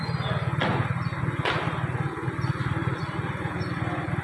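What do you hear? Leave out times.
Small engine running steadily close by, a low, evenly pulsing drone.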